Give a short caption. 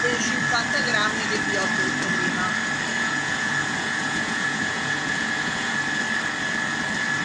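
Stand mixer's motor running steadily at raised speed with a continuous high whine, its dough hook kneading bread dough to work in a freshly added egg.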